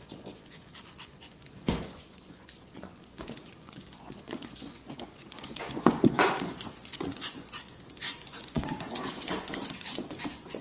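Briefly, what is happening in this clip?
A chihuahua panting and scuffling in rough play with a capuchin monkey, with a few sharp knocks from their tussling.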